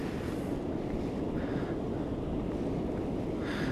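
Steady wind blowing across the microphone on open water, with sea water moving against the kayak.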